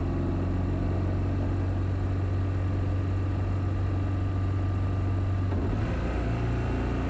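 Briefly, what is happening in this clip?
BMW R1200GS flat-twin boxer engine running on the move.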